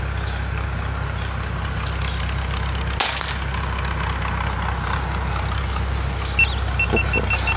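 A single sharp crack of a .22 PCP air rifle shot about two and a half seconds in, over a steady low background rumble. Near the end comes a quick run of short high chirps, about five a second.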